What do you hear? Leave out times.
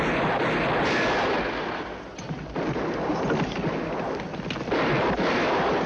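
Film soundtrack of a street gunfight: a dense, continuous din of gunshots that starts abruptly.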